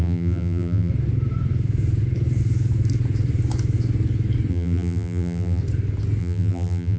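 Steady low rumble of an engine running at an even pace, with a faint click about three and a half seconds in.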